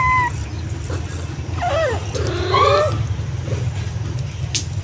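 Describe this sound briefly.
Cats meowing.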